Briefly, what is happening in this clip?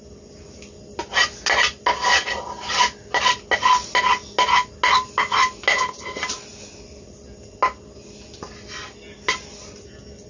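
Utensil scraping thick lemon filling out of a metal saucepan, with irregular scrapes and clinks against the pan.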